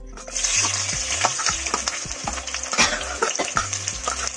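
Sliced onions sizzling in hot oil in a kadai, stirred with a metal spoon that clicks and scrapes against the pan. The sizzle sets in loudly about half a second in.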